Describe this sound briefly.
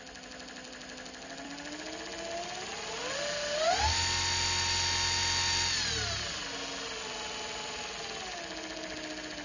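Baldor MTE-4060-FL-3A brushed DC servo motor running freely on new carbon brushes and a rebuilt commutator.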